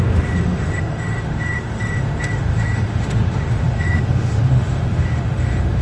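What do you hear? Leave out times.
Inside a moving car: steady low engine and road rumble, with a dashboard warning beeper sounding rapid, evenly spaced high beeps throughout.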